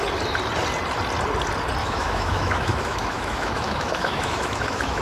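Water pumped through a hose pouring steadily into a part-filled pond, with a few faint knocks from bricks being set on the rubber liner.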